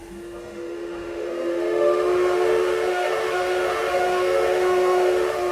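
Steam whistle of the C56 160 steam locomotive blown in one long blast of about six seconds, at a steady pitch. It swells over the first two seconds and cuts off just before the end.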